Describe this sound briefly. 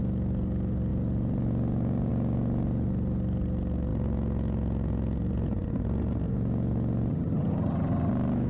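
Triumph Scrambler 1200 XC's parallel-twin engine running steadily while riding.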